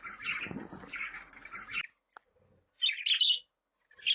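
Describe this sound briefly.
Budgerigar chirping and chattering in a run of quick, varied high chirps.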